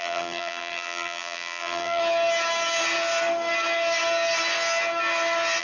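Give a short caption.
Multi-spindle CNC wood carving machine running: the spindles give a steady high whine while the cutters grind into the turning wooden balusters.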